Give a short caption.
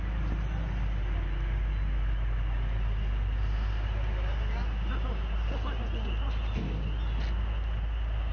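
An engine idling steadily, a constant low hum that does not change in pitch or level.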